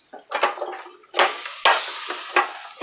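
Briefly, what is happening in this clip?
Brentwood electric tortilla maker's lid and plates clattering as a corn tortilla dough ball is pressed, with a series of sharp knocks.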